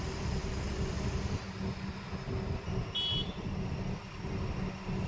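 Loaded goods truck driving on a highway, heard from the cab: a steady engine drone with road noise. A brief high-pitched beep sounds about three seconds in.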